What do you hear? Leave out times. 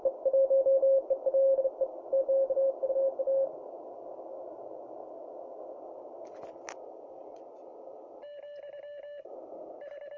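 Shortwave CW receiver audio from a QRP transceiver.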